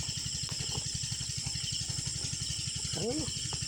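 A steady, fast low throb like a small motor running, about a dozen beats a second, under a constant high insect drone, with one sharp click just under a second in.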